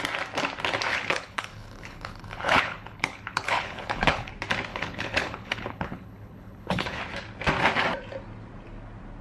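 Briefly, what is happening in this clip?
Paper and plastic food packets rustling and crinkling as they are handled and set down on a countertop, with clicks and knocks of items being placed, in irregular bursts with short pauses between.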